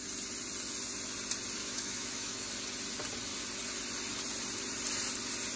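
Diced chicken sizzling steadily in a hot nonstick frying pan as balsamic vinegar is drizzled over it and it is stirred with a spatula, with a couple of faint clicks. The sizzle cuts off abruptly just before the end.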